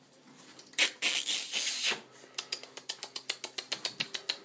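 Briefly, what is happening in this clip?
Boston Terrier puppies scuffling at play.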